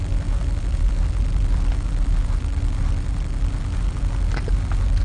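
Wind buffeting an action camera's microphone as a fluctuating low rumble, with a faint steady hum under it and two sharp clicks, one near the start and one about four and a half seconds in.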